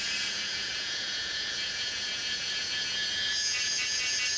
水上巷桃米里, Taiwan - Cicadas sound
early morning, Faced with bamboo, Cicadas sound
Zoom H2n Spatial audio